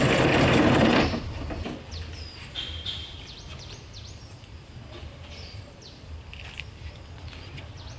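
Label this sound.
noise bursts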